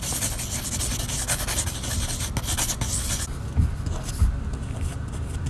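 Pencil scratching across paper in quick sketching strokes, giving way about three and a half seconds in to the softer strokes of a marker pen inking, with a couple of low knocks near the middle.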